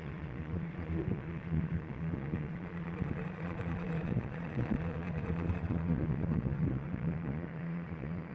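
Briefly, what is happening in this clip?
Milling machine running with an end mill cutting a keyway into a round metal shaft.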